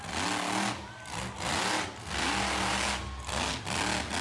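Monster truck engine revving hard in repeated surges, its pitch climbing and falling about once a second as the throttle is blipped.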